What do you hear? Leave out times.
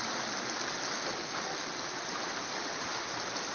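Muddy flash-flood water rushing over loose slate stones, a steady rushing noise.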